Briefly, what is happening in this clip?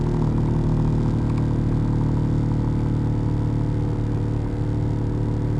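Boat engine running at a steady low speed, a constant hum.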